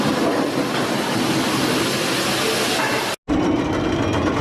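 Roller coaster train rolling along its track close by, a loud steady roar of wheels on the steel rail of a hybrid coaster on a wooden structure. The sound drops out briefly about three and a half seconds in, then steady coaster noise carries on.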